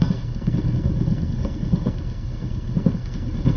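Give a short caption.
A plastic ball rolling and rattling around a cat's circular track toy as kittens paw at it.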